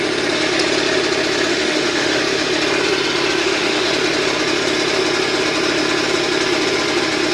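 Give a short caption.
Aprilia SR50R scooter's 50cc two-stroke single-cylinder engine running at a steady idle. It dips slightly.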